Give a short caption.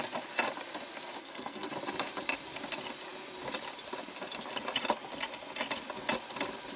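Machinery running with steady rapid clicking and scattered sharp knocks.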